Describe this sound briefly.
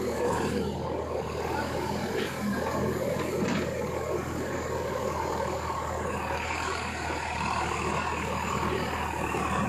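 Diesel engine of a backhoe loader running steadily.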